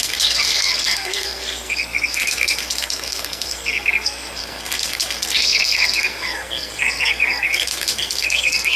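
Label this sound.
birds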